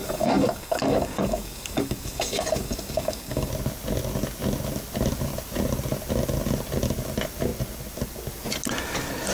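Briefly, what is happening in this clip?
Small screws being driven by hand with a screwdriver into a 3D-printed plastic plate.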